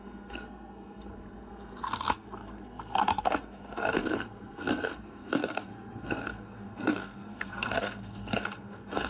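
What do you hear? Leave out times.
Close-miked biting and chewing of chunks of charcoal: gritty, crisp crunching in quick irregular clicks.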